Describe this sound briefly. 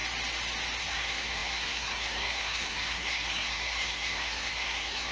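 A large band sawmill running steadily, its motor humming continuously.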